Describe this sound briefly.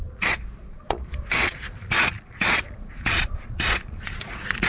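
Hand-tool work on a car's front hub assembly.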